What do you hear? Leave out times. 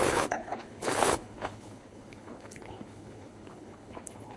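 A taster slurping red wine, drawing air through a mouthful to aerate it.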